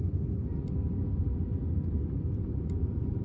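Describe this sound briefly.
Cabin noise of an Airbus A320-family airliner in flight with its flaps extended: a loud, steady low rumble of engines and rushing air heard from a window seat.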